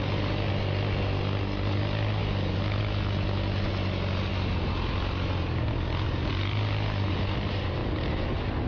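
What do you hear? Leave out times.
Motorcycle engine running under way, with heavy wind noise on the microphone.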